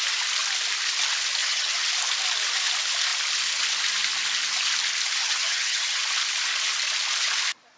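Stone ball fountain: water pouring over a large polished stone sphere and splashing into its low stone base, a steady splashing that cuts off suddenly near the end.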